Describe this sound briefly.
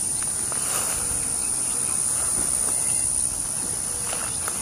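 Insects trilling steadily at a high pitch, a continuous outdoor drone with no pauses. A single sharp click sounds late on, over faint low knocks.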